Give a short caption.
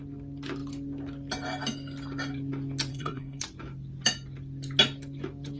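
Metal forks and spoons clicking and scraping on ceramic plates, with chewing between the clicks, over a faint steady low hum.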